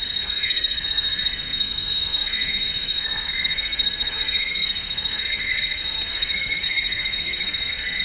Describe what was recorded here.
Bukit Teresek Hill, rainforest ambience around noon, (zoom h2, binaural)